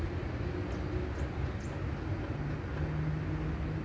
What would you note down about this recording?
Park near 170th Street. Birds can be heard singing, cars, trucks and motorcycles pass in the background. Car alarms are heard, heavy ambient noise. Car alarm sound in the background, at the end a plane passing.